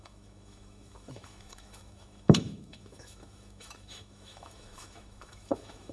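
Dinner-table clatter of china and cutlery: one sharp clink of a plate about two and a half seconds in, a lighter one near six seconds, and small clinks between, over a steady low hum.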